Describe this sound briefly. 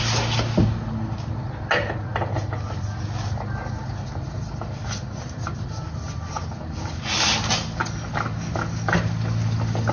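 Light clicks, taps and scrapes as a spin-on oil filter is offered up and threaded onto its mount by hand.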